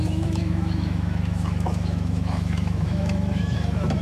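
A steady low hum with a fast, even flutter, with faint scattered clicks over it.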